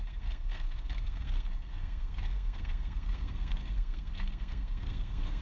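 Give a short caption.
Harley-Davidson V-twin motorcycle engine running steadily at cruising speed, heard from the rider's helmet with wind rushing over the microphone.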